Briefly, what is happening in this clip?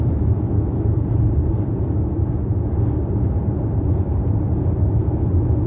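Steady road noise inside a car cruising on a highway: a low rumble of tyres and engine.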